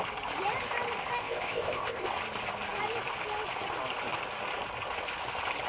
Śródmieście Północne, Warszawa - Fontanna Palac Kultury i Nauki (b)
Fontanna Palac Kultury i Nauki (b), Warszawa